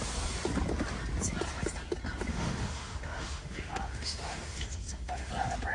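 A person whispering and muttering under their breath while counting, over a steady low rumble inside a car.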